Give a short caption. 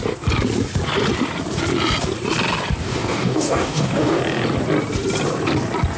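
African lions snarling and growling in a continuous, irregular run as the males fight over a kill.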